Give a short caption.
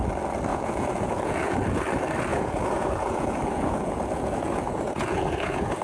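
Skateboard wheels rolling fast over rough street asphalt: a steady, gritty rumble.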